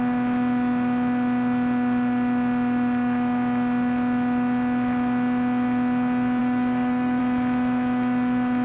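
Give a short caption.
Steady whine from the electric motor of a small FPV plane running in flight, heard through its onboard audio as a stack of even tones.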